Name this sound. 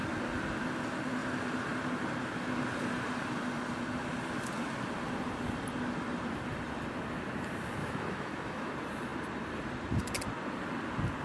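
train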